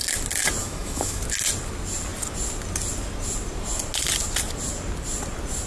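Knife cutting and peeling the sheath off a thin bamboo shoot: a few short, crisp cuts and scrapes, clustered in the first second, again about one and a half seconds in, and around four seconds in.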